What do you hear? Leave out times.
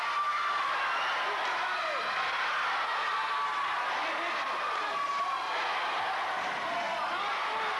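Audience shouting and cheering, many voices at once, kept up steadily as two strongmen strain to bend steel bars.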